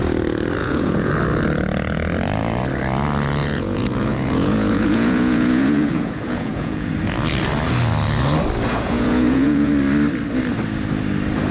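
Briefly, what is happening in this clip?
Onboard sound of a small dirt bike engine revving up and down repeatedly as it is ridden hard around a dirt track, with wind noise on the microphone.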